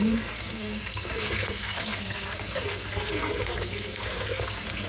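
Tap water running steadily from a gooseneck faucet, splashing over a newborn's head and into a sink during a hair wash.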